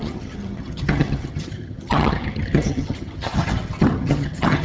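Padel rally: about seven sharp, irregularly spaced pops as the ball is struck by padel rackets and bounces on the court.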